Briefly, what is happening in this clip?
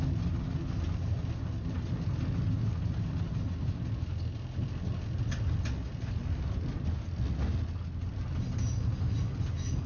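Steady low rumble of a diesel train running along the track, heard from inside the driver's cab.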